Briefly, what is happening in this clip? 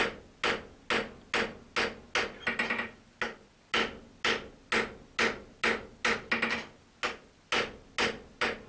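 Hand hammer striking a red-hot steel axe head on an anvil, forging it to final shape.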